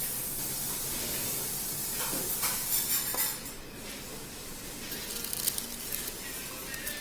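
Steady hissing background noise of a ramen shop, with a couple of light knocks as a water glass is moved on the wooden counter.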